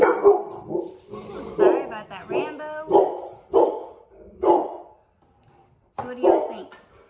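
A dog barking repeatedly, about a dozen short barks with a pause of about a second past the middle.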